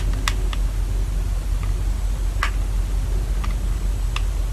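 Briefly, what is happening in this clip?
A few short, sharp clicks at irregular intervals over a low steady hum.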